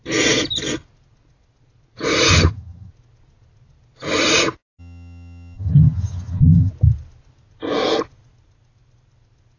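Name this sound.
barn owlet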